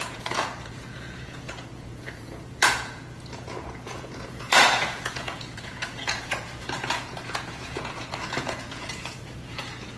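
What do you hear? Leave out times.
A plastic blister pack being pried open and handled: scattered sharp plastic clicks and crinkles.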